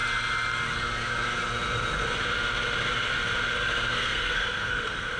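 Small motor scooter's engine running steadily as it rides along the road.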